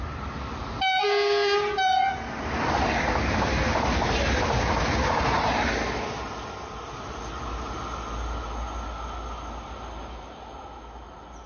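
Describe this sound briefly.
Train horn sounding one blast as it approaches.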